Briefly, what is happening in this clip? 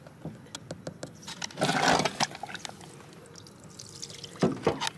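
A thin sheet of ice on a bucket of water being pressed and broken, cracking and crunching with water underneath. Small sharp cracks run throughout.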